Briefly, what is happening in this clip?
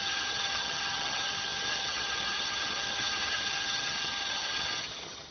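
Homemade metal lathe running, spinning a threaded steel rod against its cutting tool.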